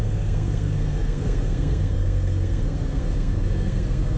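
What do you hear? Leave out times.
1989 Chevrolet Chevette 1.6 SL's four-cylinder engine heard from inside the cabin on the move.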